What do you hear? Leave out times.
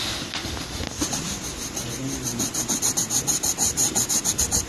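Pencil shading on paper.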